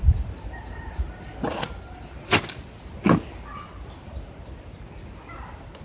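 Handling noise from hands working a guava cleft graft: three short, sharp clicks or scrapes in quick succession, the third and loudest about halfway through, over a quiet background.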